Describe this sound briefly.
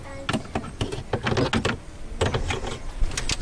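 Irregular metal clicks and clinks of sailboat hardware being handled and fitted, the blocks and fittings of the mainsheet knocking together.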